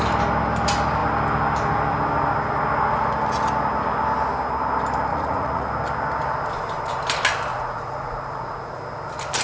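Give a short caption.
Scattered metal clicks and clinks from a folding steel tire step as its adjuster pins and bars are handled.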